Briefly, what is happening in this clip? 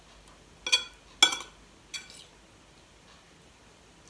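Metal spoon and fork clinking against ceramic plates and a bowl while eating.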